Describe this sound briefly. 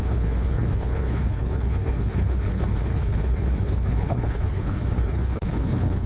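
Steady low road-and-engine rumble inside a van cruising on a highway.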